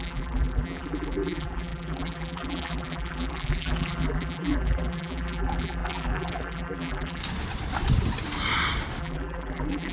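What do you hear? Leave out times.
Domestic pigeons cooing softly.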